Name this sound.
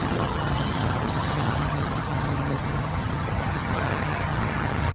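traffic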